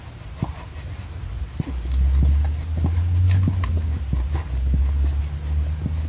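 Newborn puppies suckling at their mother's teats: faint, irregular wet smacks and clicks. A low rumble sets in about one and a half seconds in.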